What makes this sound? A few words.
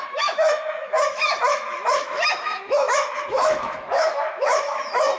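dog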